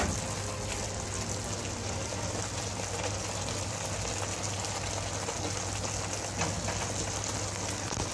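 Steamed cabbage with sliced sausage and peppers sizzling steadily in a frying pan, with a few sharp clicks of a metal spoon against the pan, the loudest just before the end.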